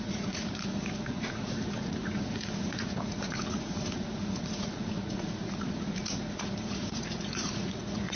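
A dachshund biting and chewing a strawberry held in a hand: faint, scattered chewing clicks and crunches, with two sharper clicks about six seconds in.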